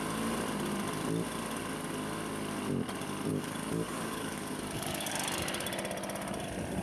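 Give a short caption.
Stihl BR 430 backpack blower's two-stroke engine running unevenly, its pitch wavering up and down.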